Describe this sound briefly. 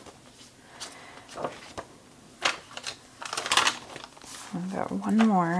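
Paper pages of a handmade junk journal rustling and flapping as they are turned by hand: scattered soft rustles.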